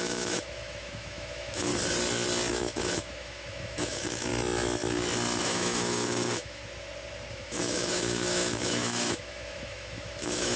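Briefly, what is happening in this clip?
Electric motor-driven grinding wheel grinding a small steel gaff blade in repeated passes.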